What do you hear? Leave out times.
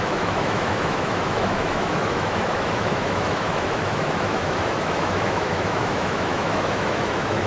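Whitewater rapids of the River Nile rushing in a steady, unbroken roar of water.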